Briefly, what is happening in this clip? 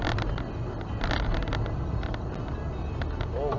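Car driving recorded from a dashcam: steady engine and road rumble.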